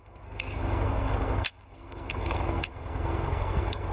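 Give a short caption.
Sharp metallic clicks from a single-action revolver being handled, the hammer drawn back through its notches to full cock.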